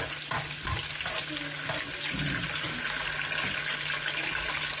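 A bhuna curry frying and being stirred in a pan, a steady sizzle. Three sharp knocks in the first second, the third the loudest.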